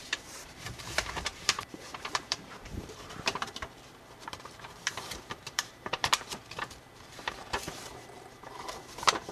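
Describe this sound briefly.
A sheet of thin square origami paper being handled, folded and creased by hand: irregular crinkling and rustling with small clicks and scrapes of fingers running along the folds.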